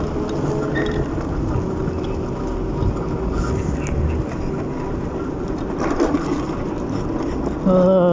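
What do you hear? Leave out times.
Mobility scooter's electric drive running with a faint steady whine as it rolls along the road.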